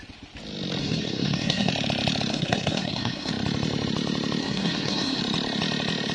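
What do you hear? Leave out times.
Two-stroke chainsaw running at full throttle, cutting into a tree trunk.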